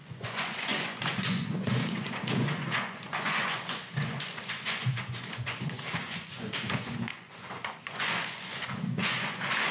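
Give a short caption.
Large paper plan sheets rustling and crinkling as they are lifted and flipped over on an easel, picked up close by a handheld microphone.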